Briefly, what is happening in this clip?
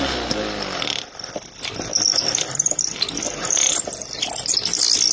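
Homemade drill built from a 775 DC motor, its bit boring into a wooden block with a rough, scratchy cutting noise.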